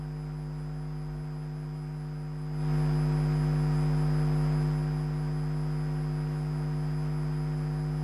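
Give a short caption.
Steady electrical hum from an idle sound system: a low buzz with several steady overtones.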